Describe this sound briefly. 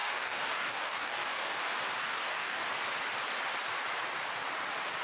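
River water pouring steadily over the edge of a submerged concrete low-water crossing, an unbroken rushing sound.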